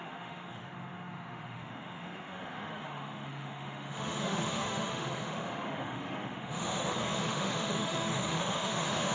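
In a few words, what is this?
balloon burner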